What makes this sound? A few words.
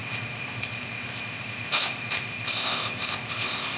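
welding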